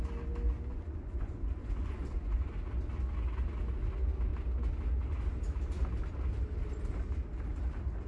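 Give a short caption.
Interior ride noise aboard a Scania/Higer Fencer F1 battery-electric bus under way: a steady low rumble of tyres and running gear with occasional rattles and clicks.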